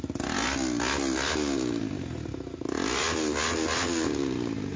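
KTM RC 200's single-cylinder engine running through an Akrapovic slip-on exhaust with the dB killer removed. It is revved in a string of quick throttle blips from about half a second in, and again after a brief dip around the middle.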